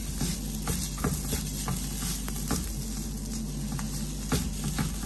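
A thick vegetable batter patty sizzling on a hot, water-sprinkled flat griddle (tawa), with soft pats and clicks as wet fingers press and spread it flat.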